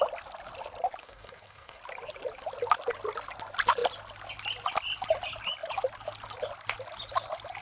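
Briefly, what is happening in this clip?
Water trickling steadily, a dense crackling babble.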